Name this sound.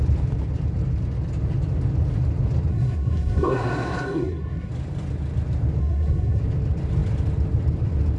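train horn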